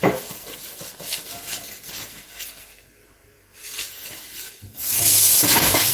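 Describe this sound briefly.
Kitchen work: separate clatters and knocks of pots and utensils.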